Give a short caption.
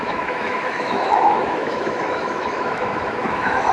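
Steady wind and road noise from an e-bike at about 21 mph, its fat tyres rolling on pavement, with a thin steady whine underneath.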